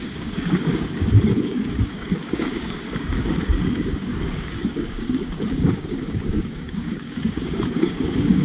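Wind rumbling and buffeting on the microphone, over faint sea water washing against shoreline rocks.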